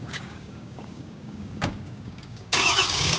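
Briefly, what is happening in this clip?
A few light clicks.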